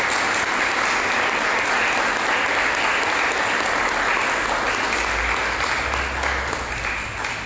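An audience and the panellists applauding: a steady round of clapping that tapers off near the end.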